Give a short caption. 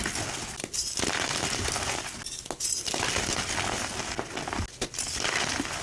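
Reformed gym chalk crushed and crumbled between the fingers: dry, powdery crunching with several sharp snaps as the pressed blocks break.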